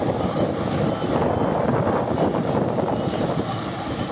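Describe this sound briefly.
Mahindra Arjun 555 DI tractor's diesel engine running under load while it drives a tractor-drawn straw reaper cutting and chopping wheat stubble, a dense machine racket over the engine.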